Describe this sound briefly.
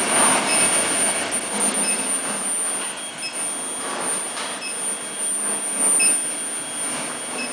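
Induction melting furnace power supply running: a steady high-pitched whine over the hiss of its cooling fans.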